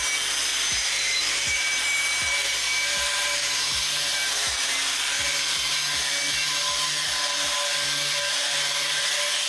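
Electric angle grinder running a small wire wheel against the bottom of a carbon steel skillet: a steady motor whine under the hiss of wire scrubbing steel, cleaning scale off the pan's bottom and label.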